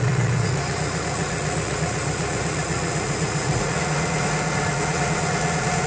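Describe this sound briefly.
Engine running steadily, driving the hydraulics of a Cranab FC53DT timber crane on a forestry trailer.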